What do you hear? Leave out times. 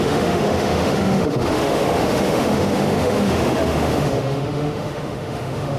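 Outboard engines of center-console boats running through rough inlet waves, with water splashing and wind buffeting the microphone. The first boat, a Century with a single Yamaha 200 outboard, holds a steady engine note that shifts slightly in pitch.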